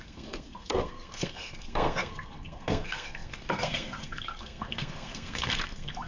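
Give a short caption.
Cleaver cutting beef tendon on a wooden chopping board: a series of irregular knocks as the blade strikes the board.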